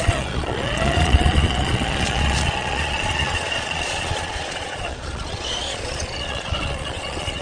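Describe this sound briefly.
Electric motor and gearbox whine of RC scale crawlers driving on a dirt trail, the pitch rising and falling with the throttle, over a low rumble.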